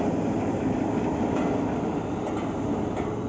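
Truck-mounted borewell drilling rig running: a loud, steady diesel-engine and machinery noise without a break.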